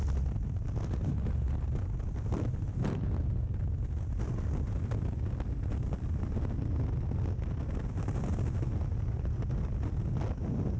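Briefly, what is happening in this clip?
Freefall wind rushing over the skydiver's camera microphone: a loud, steady rush of air that hardly changes.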